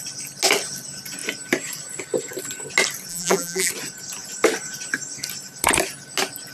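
Steel ladle stirring thick adai batter in a plastic bowl: faint scattered clicks and taps as the ladle works the batter and touches the bowl, with one louder knock about five and a half seconds in.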